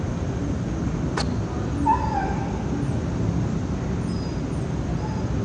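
Steady outdoor background noise with one short, pitched animal yelp about two seconds in. There is a sharp click just before it and another near the end, and faint, very high chirps scattered through.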